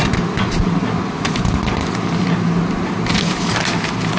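Paper rustling and crackling as the pages of a printed question booklet are turned and handled, with scattered small clicks and a denser rustle about three seconds in. A low steady hum runs underneath.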